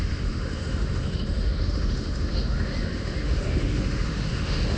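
Outdoor ambience: a steady insect trill with a few faint, short, high chirps over a low rumble.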